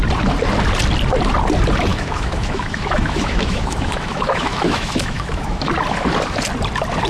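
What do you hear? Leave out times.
Water splashing and lapping around a Field & Stream Eagle Talon 12 kayak, with irregular small splashes and knocks, over a steady low rumble of wind on the microphone.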